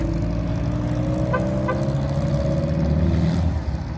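Car engine running steadily, with its pitch drifting slightly. Two short beeps sound close together about halfway through, and the engine drops off a little near the end.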